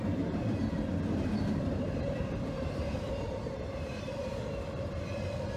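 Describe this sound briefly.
Double-stack intermodal freight train rolling past at a level crossing: a steady rumble of steel wheels on rail with a clatter over the rail joints.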